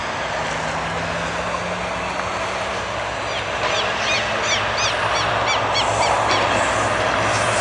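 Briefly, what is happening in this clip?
EMD GT22 diesel locomotive approaching with its train, its engine hum growing steadily louder.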